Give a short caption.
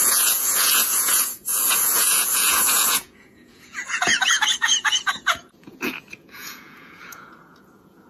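Aerosol can of whipped cream spraying onto a mug of hot chocolate.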